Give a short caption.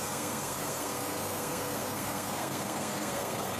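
WPC (wood-plastic composite) pelletizing line running: a steady machine hiss and hum.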